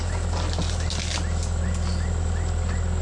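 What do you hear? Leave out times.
Caterpillar 305.5E2 mini excavator's diesel engine running steadily under work, with scattered sharp knocks from the machine digging and a couple of brief squeaks.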